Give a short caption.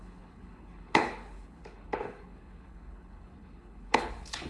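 Sharp wooden knocks from a wooden whack-a-mole cat toy as the cat bats at it and its wooden plunger sticks are worked: a few single knocks.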